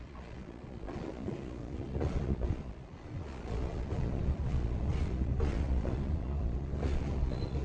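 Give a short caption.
New York City subway train running on the track: a steady low rumble with repeated sharp clicks of wheels crossing rail joints.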